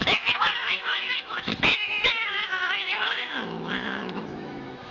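An angry Scottish Fold cat yowling in a wavering, high cry broken by several sharp spits. About three and a half seconds in it drops to a lower, falling growl that fades away.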